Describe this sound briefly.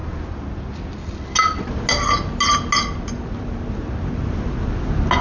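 Plates and cutlery clinking.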